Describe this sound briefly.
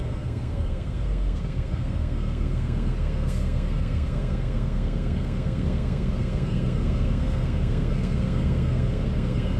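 Interior of a 2008 New Flyer D40LFR city bus under way: its Cummins ISL diesel and Allison B400R automatic transmission running, with road and tyre rumble underneath.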